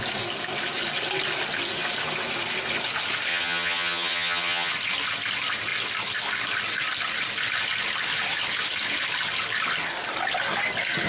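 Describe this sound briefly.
Kitchen tap water running into a stainless steel sink, splashing through a plastic mesh strainer of kefir grains that is shaken under the stream.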